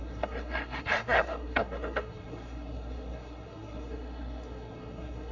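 A kitchen knife cutting through a slice of sandwich bread: a quick run of about ten short strokes between about a half and two seconds in.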